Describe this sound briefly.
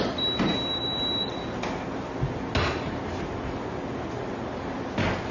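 Kitchen clatter as a rice cooker is loaded and closed: a string of sharp knocks.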